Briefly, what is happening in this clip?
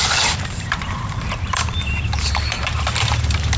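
Light knocks, clicks and rustling as a cordless pole saw is raised and handled overhead, with no cutting yet.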